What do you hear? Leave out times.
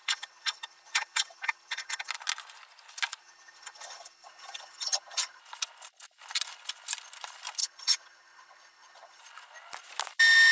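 Masking tape crackling and snapping in irregular bursts as it is pulled off the roll and wrapped around a wooden strip.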